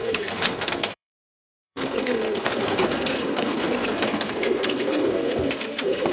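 Macedonian Donek pigeons cooing in a loft, a chorus of low wavering coos over frequent short clicks and rustles. The sound cuts out completely for just under a second about half a second in.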